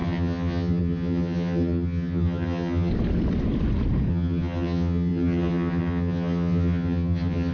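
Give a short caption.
Mountain bike descending a dirt and rock trail at speed: tyres running over dirt and rock and the bike rattling with many sharp knocks over the bumps, under a heavy wind rumble on the mounted camera's microphone.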